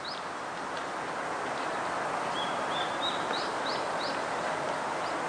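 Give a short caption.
Outdoor ambience fading in, with a small songbird singing two short phrases of quick rising chirps, a few notes each, over a steady background hiss.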